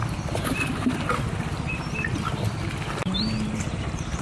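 Scattered splashes and sloshes of hands and legs working in shallow muddy water while fish are caught by hand, the sharpest splash about a second in. A low hum runs underneath, with a few high chirps.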